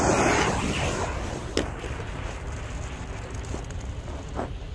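Lit fuse of a Big Jumbo firecracker sputtering and hissing for about a second, then a single sharp knock as the firecracker lands on the ice, followed by faint wind.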